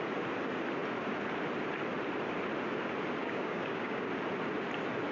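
River water flowing steadily, an even rushing wash with no break.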